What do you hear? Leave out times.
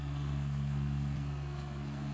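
Remote-controlled tracked flail mower (LV 800 Pro) running steadily, its engine holding an even note while the front flail head cuts grass.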